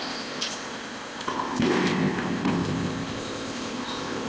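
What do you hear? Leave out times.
Tennis rally on an indoor hard court: sharp pops of racquets striking the ball and ball bounces.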